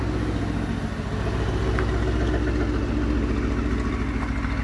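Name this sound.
sports car engine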